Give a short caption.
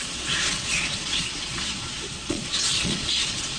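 Wooden spoon stirring a thick meat-and-potato curry in a nonstick pot, with irregular scrapes and knocks against the pan over a faint sizzle of the mixture frying.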